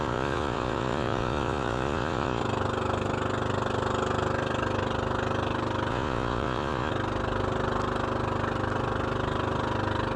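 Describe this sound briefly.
Outrigger motorboat's engine running steadily as the boat travels, an even drone with no change in speed.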